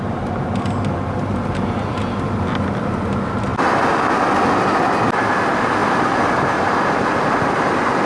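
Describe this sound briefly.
Car driving, heard from inside the cabin: a steady low engine and tyre rumble on asphalt with a few faint clicks.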